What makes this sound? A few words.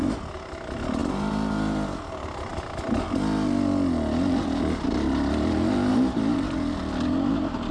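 dirt bike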